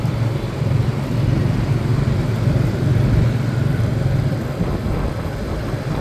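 A motor vehicle's engine running steadily, a low even hum under a haze of street noise.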